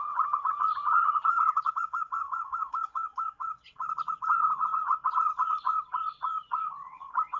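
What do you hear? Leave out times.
Zebra dove (perkutut) cooing.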